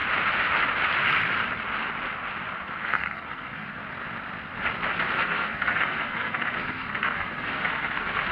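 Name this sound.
vehicle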